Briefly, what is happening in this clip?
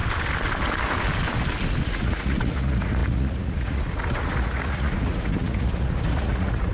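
Wind buffeting the camera microphone and tyres rumbling over loose gravel as a bike rolls down a forest track.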